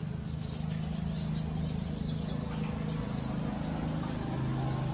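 Scattered short, high bird chirps over a steady low hum.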